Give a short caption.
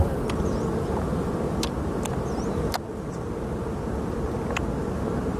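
Honeybees buzzing steadily around the opened comb.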